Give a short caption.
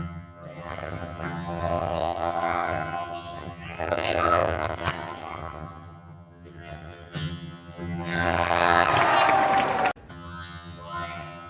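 Indoor volleyball rally in a reverberant gym: the ball being struck again and again, sneakers squeaking on the hardwood floor, and players calling out.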